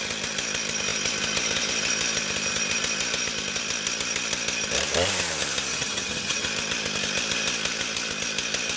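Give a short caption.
Chainsaw fitted with a Husqvarna X-Cut chain idling steadily.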